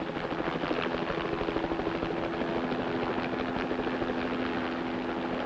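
Helicopter in flight: a rapid, even rotor chop over a steady engine hum.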